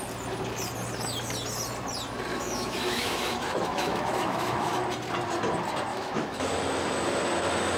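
Truck-factory floor ambience: a steady machinery hum with irregular short high chirps and squeaks and a few clicks. About two-thirds of the way through it changes abruptly to a steadier hum with a thin high whine.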